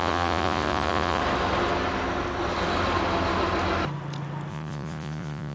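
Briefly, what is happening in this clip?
Vehicle engines running.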